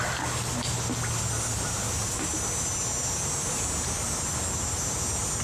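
Insects buzzing steadily at a high pitch, typical of a summer insect chorus; the buzz grows stronger about one and a half seconds in. A few faint small splashes from a swimmer are heard under it.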